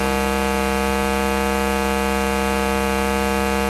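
Steady electrical mains hum from the microphone and sound system: an unchanging low drone with a buzzy edge.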